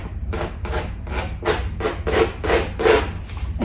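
Brisk rubbing of paint across a textured canvas with a small hand-held applicator: a steady scrubbing rhythm of about three strokes a second.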